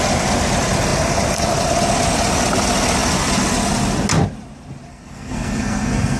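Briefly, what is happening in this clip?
Chevrolet Silverado pickup's engine idling steadily.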